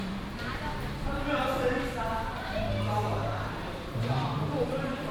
New Taipei City, Taiwan - in the station underground hall
Start walking from the square, To the station underground hall, Go to the MRT station